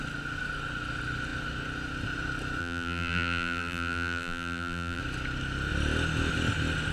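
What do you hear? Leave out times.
Can-Am Outlander 400 ATV's single-cylinder engine running on the move, with a steady high whine.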